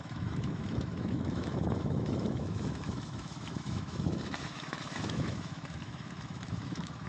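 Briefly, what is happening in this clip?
Hailstorm: rain and hail falling, with strong wind rumbling and buffeting on the microphone.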